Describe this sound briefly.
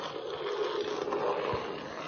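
Battery-powered TrackMaster toy engine running around plastic track.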